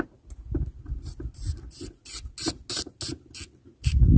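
Ratcheting hand screwdriver tightening the grounding screw on a floodlight's mounting bracket, the pawl clicking at about five clicks a second. A brief, louder low rumble about three and a half seconds in.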